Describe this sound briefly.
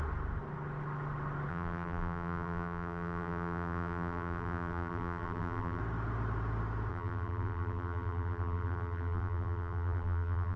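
Audi TT 3.2-litre VR6 engine and exhaust on the move, with tyre and wind noise.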